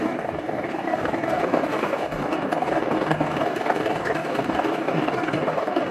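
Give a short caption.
Homemade electric jaw crusher running steadily, its belt-driven flywheel turning and the steel jaws clattering rapidly as they crush pieces of white building block into gravel.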